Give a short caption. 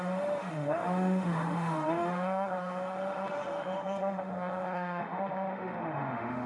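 Rally car engines at full throttle, the pitch climbing and dropping with each gear change and lift.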